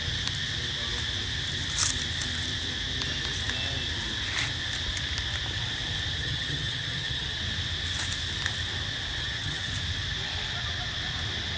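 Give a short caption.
A steady chorus of insects droning as one continuous high buzz, with a few short sharp clicks.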